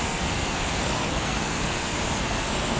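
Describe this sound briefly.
Loud, steady rush of the Kaveri River's whitewater rapids churning over rocks.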